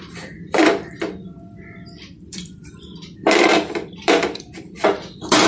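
A handful of short knocks and scrapes of a plate against a metal saucepan as grated ginger is tipped and scraped into the water in it.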